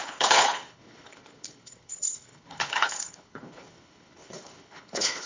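Metal bolts and nuts clinking and rattling against each other as they are grabbed by the handful, in several short bursts with a few bright metallic rings.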